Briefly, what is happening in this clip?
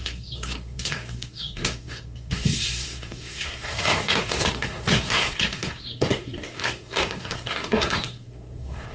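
Paper rustling and crinkling as large sheets of butcher paper and transfer paper are handled and smoothed flat on a table.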